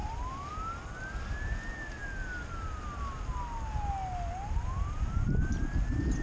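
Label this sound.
siren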